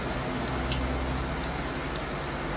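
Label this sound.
tape deck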